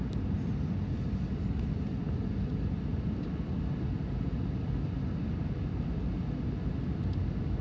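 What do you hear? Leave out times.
Steady low rumble of jet engines and airflow heard inside the cabin of an Airbus A320-200 coming in to land.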